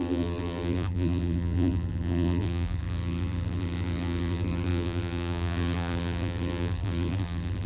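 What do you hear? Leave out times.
A 250 cc enduro motorcycle engine heard from on board the bike while it is ridden. The revs rise and fall continually as the throttle is worked on and off through the trail's bumps and turns.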